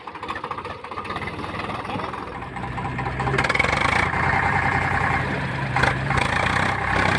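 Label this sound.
tractor engine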